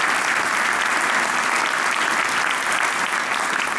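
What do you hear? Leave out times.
Audience applauding.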